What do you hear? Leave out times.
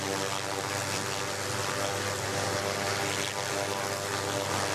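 Hughes 500 helicopter's turbine engine running steadily on the ground, with the main rotor turning, after a cold start. It is an even whine and hum that holds constant pitch.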